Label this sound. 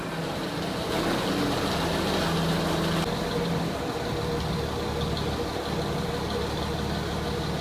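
truck engine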